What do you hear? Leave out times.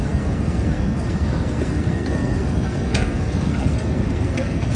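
Outdoor street ambience heard while walking.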